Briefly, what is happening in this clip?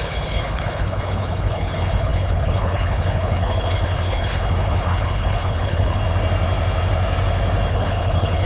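Loaded freight train rolling close by: covered hopper cars clattering over the rails.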